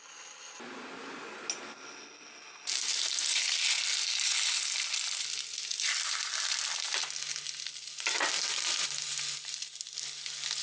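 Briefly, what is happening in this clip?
Egg-battered oysters (gul-jeon) sizzling in oil in a frying pan.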